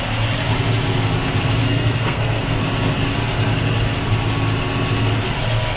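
Tractor engine running steadily under heavy load, heard from inside the cab as it pulls a plough through hard soil.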